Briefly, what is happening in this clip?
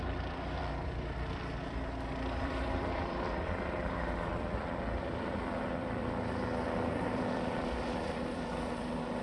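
Bell helicopter flying past low, its rotor and engine running with a steady low beat.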